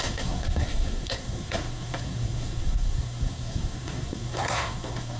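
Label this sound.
handling noise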